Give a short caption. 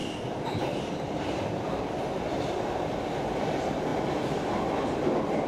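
Stockholm Metro C6 subway car running, heard from inside the car: a steady rumble of wheels on the rails.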